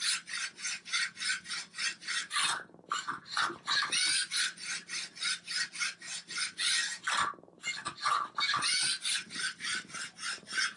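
Lego Mindstorms MindCuber robot working a Rubik's Cube: its motors and plastic parts rasp in quick repeated strokes, several a second, as the arm tips the cube and the turntable turns its layers. The strokes break off briefly twice.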